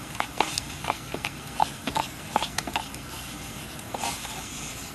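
Wooden stick stirring thick, sticky glue-and-starch slime in a plastic cup: faint, irregular wet clicks and squelches, a few a second, as the stick drags the slime and knocks the cup wall.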